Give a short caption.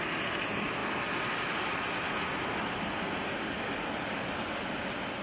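Boeing 777-200LR on final approach with gear down, its GE90 turbofan engines making a steady rushing noise with a faint high whine.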